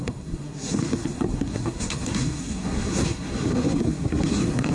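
Wind buffeting the microphone in a low rumble, with irregular knocks and rustling as a just-landed bass and the landing net are handled in an inflatable boat.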